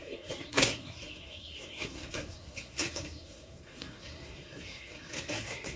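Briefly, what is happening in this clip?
Serrated kitchen knife sawing through a pineapple's tough rind: a run of faint, rasping strokes.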